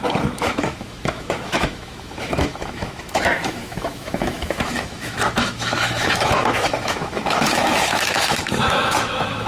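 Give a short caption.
Hands opening a trading-card box.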